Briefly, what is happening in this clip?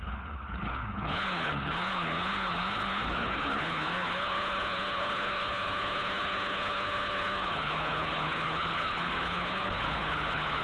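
Racing buggy engine running loud at high revs, its pitch wavering up and down with throttle and gear changes.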